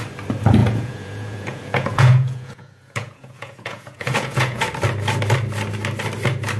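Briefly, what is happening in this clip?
Raw potato being sliced on a plastic V-blade mandoline.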